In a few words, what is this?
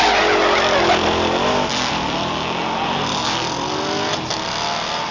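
car engine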